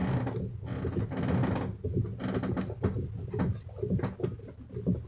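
Hand unscrewing the rear fixings of a Raymarine ST4000 autopilot control head: faint rasping and scraping of the fastener threads and fingers against the plastic casing, in short bouts with small clicks.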